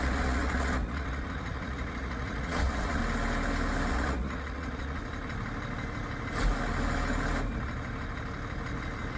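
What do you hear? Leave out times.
A 1992 Ford F700 bucket truck's engine running at idle while its Altec hydraulic aerial boom is being operated. The steady drone steps up and down in loudness several times, with a few short sharp knocks.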